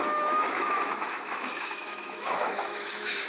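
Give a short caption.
Scrap metal clattering and grinding as it is moved and dropped.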